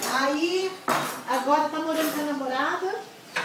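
Dishes and cutlery clinking in a few sharp knocks, with indistinct voices talking over them.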